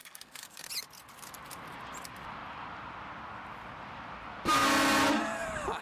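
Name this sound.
train horn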